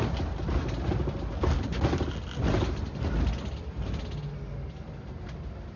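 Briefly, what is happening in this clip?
Scania coach running, heard from inside the cab.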